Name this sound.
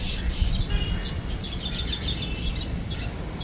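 bird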